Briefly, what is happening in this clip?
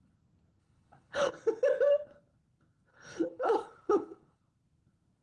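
A person laughing in short bursts.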